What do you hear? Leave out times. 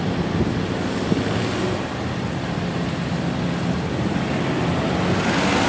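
CSX freight train of container cars rolling by, a steady low running noise with wind on the microphone.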